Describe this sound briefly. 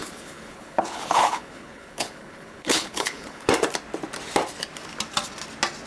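Clicks and knocks from a plastic yogurt carton and its lid being handled.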